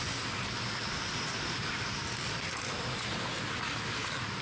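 Steady high-pitched chirring of insects, crickets or similar, with a few faint clicks or taps.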